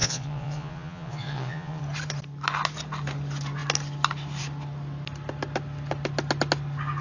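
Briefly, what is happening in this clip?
Light metallic tapping and clinking from small hand tools and bauble hooks while Christmas ornaments are fixed to a wooden tree, coming in quick runs of several taps.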